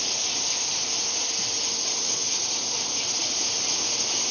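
Rinsing, filling and capping monobloc on a bottled-water line running: a loud, steady, high hiss with a faint hum beneath it.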